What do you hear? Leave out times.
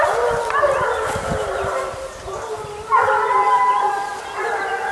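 A pack of hunting hounds baying, several dogs giving tongue at once in long, overlapping calls at different pitches, as they run a wild boar through cover.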